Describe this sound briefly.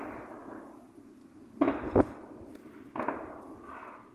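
Fireworks going off: about half a dozen separate bangs, each trailing off in a rolling echo.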